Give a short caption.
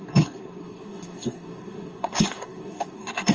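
Handheld spot welder pen firing on the terminals of lithium-ion cells while the parallel connections of a 24 V battery pack are welded: about six sharp snaps at irregular intervals over a steady low hum.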